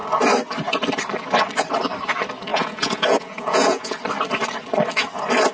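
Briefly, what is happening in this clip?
Close-miked eating sounds: a person slurping and sucking in a long mouthful of noodles.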